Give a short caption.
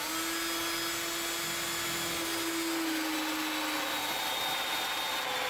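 Ridgid cordless drill spinning a Greenlee Ultra Cutter hole cutter through PVC pipe, cutting a 2-inch hole.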